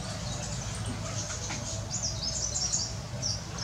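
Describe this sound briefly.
Small birds chirping: many short, quick, high chirps in irregular runs, over a faint low hum.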